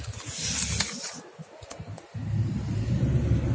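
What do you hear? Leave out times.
Paper rustling.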